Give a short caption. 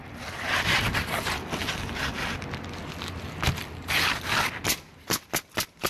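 Asphalt shingles scraping and sliding over the roof as they are laid.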